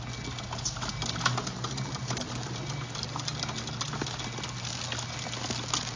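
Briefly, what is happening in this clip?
Flock of feral rock pigeons pecking sunflower seeds off a rooftop ledge: a dense, irregular patter of beak taps and scuffling feet, over a steady low hum.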